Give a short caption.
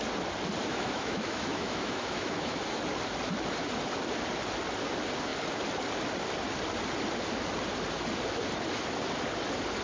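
Shallow, rocky stream flowing steadily over stones.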